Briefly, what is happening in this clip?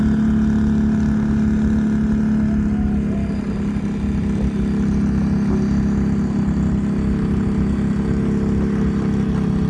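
A vehicle engine running at a steady pitch.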